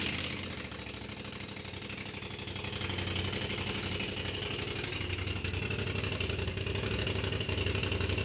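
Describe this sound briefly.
Straight-piped Polaris RZR Turbo S engine starting and running, with a high whine that slowly falls in pitch.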